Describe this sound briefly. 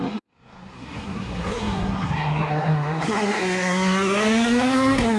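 Rally car engines at full throttle on a tarmac stage, revving up and falling back again and again through gear changes.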